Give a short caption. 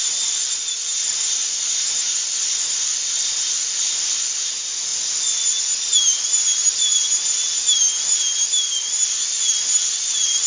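Wood router on a router sled running with a steady high-pitched whine and hiss.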